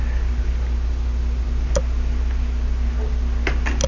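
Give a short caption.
Computer keyboard typing: a few scattered keystrokes.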